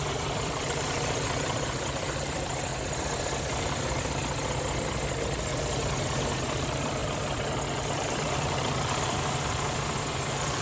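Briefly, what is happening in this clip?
Detroit DD15 inline-six diesel engine of a Freightliner Cascadia semi-truck idling steadily with the hood open.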